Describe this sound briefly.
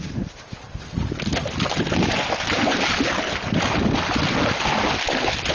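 A dog splashing as it runs through a shallow channel of peat-bog water.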